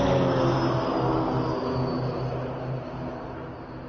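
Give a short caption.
Cars passing at speed down the main straight, engines running hard.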